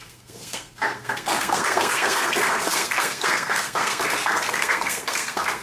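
Classroom audience applauding: the clapping starts about half a second in, holds steady for about five seconds, then dies away.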